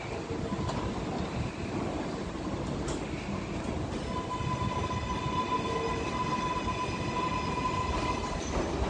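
New York City subway train running through a tunnel: a steady rumble of wheels on the rails, with a high steady whine that sets in about four and a half seconds in and fades about four seconds later.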